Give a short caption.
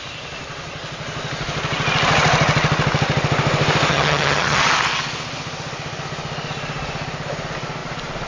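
A cat gives one loud rising-and-falling yowl, the threat call of a cat in a face-off with another cat.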